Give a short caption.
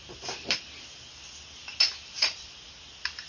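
Parts of an antique cast-iron meat grinder clicking and knocking lightly as they are handled and fitted together: a series of short, sharp taps.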